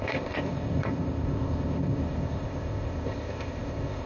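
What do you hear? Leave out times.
Slater's hammer working natural roofing slate.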